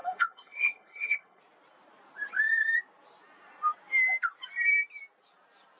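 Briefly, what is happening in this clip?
Juvenile pied butcherbird singing: a steady run of short, clear whistled notes, some held and some sliding up or down, with short gaps between them.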